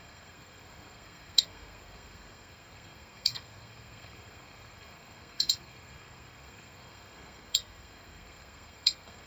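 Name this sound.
computer mouse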